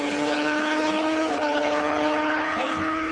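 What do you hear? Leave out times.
Yamaha R1M and Kawasaki ZX-10R superbike engines running hard at high revs, a steady engine note that rises slowly in pitch.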